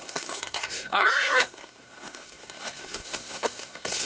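Twigs cracking and leaves rustling as a person pushes and pulls through dense bushes, stuck among the branches. About a second in, one short, high-pitched strained cry from him.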